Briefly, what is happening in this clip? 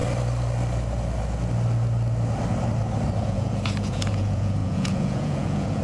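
Cessna 182's piston engine and propeller running at taxi power as the plane taxis away, a steady low drone.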